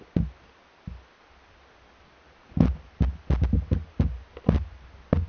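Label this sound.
underwater knocks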